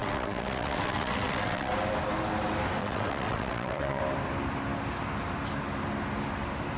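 Jet engine noise of a Boeing C-17 Globemaster III on final approach, from its four Pratt & Whitney F117 turbofans: a steady rumble with a few faint whining tones that slowly shift in pitch.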